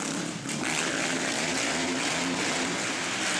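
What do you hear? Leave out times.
Motocross bike engine running hard on a supercross track, its note rising and falling as the rider works the throttle.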